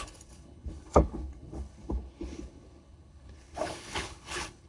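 A flashlight is pulled out from under an eagle-owl's talons across a bamboo slat mat, making knocking and rubbing sounds. A sharp knock comes about a second in, then a few lighter knocks, and a rustling near the end.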